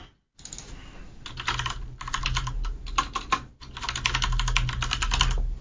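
Computer keyboard being typed on: a fast run of keystrokes lasting about five seconds, with a brief pause in the middle, as a track name is typed in.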